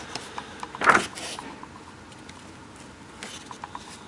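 Pages of a paperback picture book being turned by hand: a short paper swish about a second in and a fainter one a little after three seconds, with light paper rustles and ticks between.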